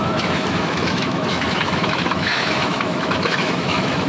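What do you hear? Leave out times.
Concrete mixer machine's engine running steadily, with shovels scraping and scooping wet concrete out of a steel tray.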